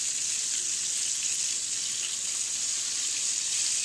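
Breaded chicken fried steaks frying in hot oil in a pan: a steady, high-pitched sizzle.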